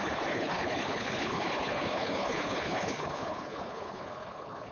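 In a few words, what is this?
passenger train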